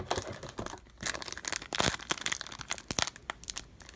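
Foil trading-card pack crinkling and being torn open by hand, a continuous run of irregular sharp crackles.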